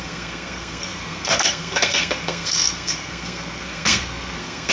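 A few light knocks and clicks of objects being handled by hand, the sharpest about four seconds in, over a steady low hum.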